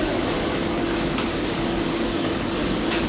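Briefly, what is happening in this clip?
Loud steady machinery noise with a constant hum, with scattered short metal knocks and clanks of tools and equipment being handled on a steel pipe.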